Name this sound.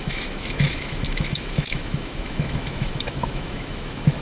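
carabiner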